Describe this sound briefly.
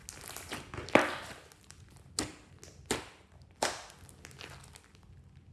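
Hands squeezing, poking and pressing glossy slime, giving clusters of short, sticky crackling pops as trapped air squelches out, with a few short pauses between handlings.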